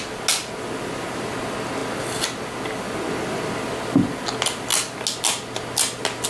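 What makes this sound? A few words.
sticker on glass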